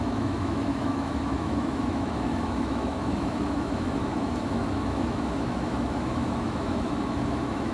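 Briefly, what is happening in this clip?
Air-powered tire buffer running steadily against a truck tire's rubber, roughing it for a patch: a constant whirring hiss.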